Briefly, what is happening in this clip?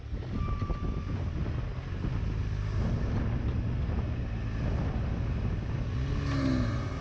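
Rock buggy's engine revving up and down in repeated bursts as it crawls over boulders, with wind buffeting the microphone.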